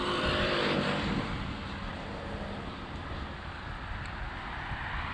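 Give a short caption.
Road traffic passing close by.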